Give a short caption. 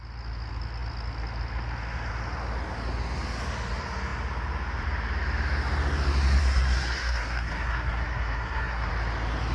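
Road traffic passing with a low engine rumble that grows louder as a column of motorcycles approaches.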